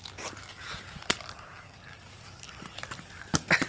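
Marbles rolling down an orange plastic Hot Wheels track over a low steady background, with a sharp click a little past a second in and a quick cluster of loud clicks about three and a half seconds in.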